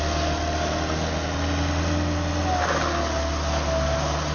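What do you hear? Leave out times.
Bobcat 751 skid steer's Peugeot four-cylinder diesel engine running steadily while the machine drives and turns, with a fainter higher whine wavering in pitch over the engine note.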